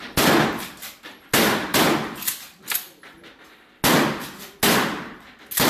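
Five loud shotgun shots fired one after another at uneven intervals, under a second to about two and a half seconds apart, each with a short ringing tail.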